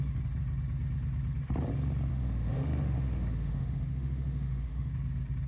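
Triumph Bonneville T120's parallel-twin engine idling through a Remus muffler with its baffle inserts removed, with a short blip of the throttle about one and a half seconds in.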